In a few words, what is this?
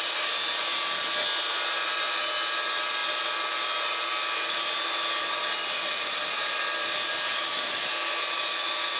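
chop saw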